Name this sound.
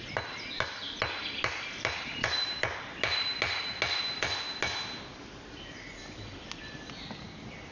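pouring water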